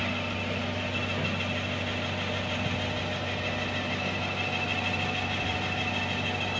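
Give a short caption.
Komatsu PC200 excavator's diesel engine running steadily as the machine works to climb the loading ramp of a flatbed truck.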